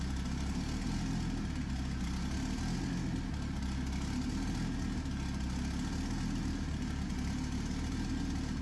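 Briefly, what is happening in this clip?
Twin-turbo Dodge Viper V10 idling steadily.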